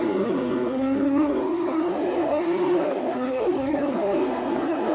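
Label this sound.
car engine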